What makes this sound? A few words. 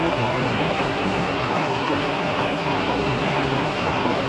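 stream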